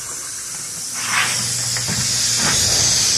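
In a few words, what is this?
tire air leak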